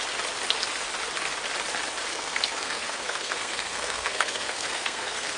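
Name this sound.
rain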